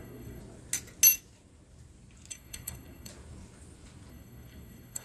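Light metallic clinks of a hex key being handled at a mill's boring head: two sharp clicks about a second in, then a few fainter taps.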